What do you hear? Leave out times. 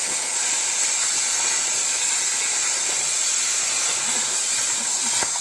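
CNC plasma cutter cutting metal plate over a water table: the arc starts suddenly with a loud, steady hiss, while the gantry's motors whine as the torch moves.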